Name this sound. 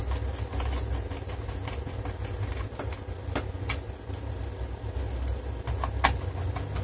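screwdriver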